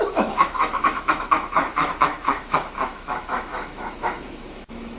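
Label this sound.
fart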